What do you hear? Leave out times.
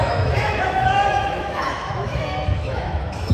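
Basketball bouncing on a hardwood gym court during play, with spectators' voices and shouts throughout, echoing in a large hall.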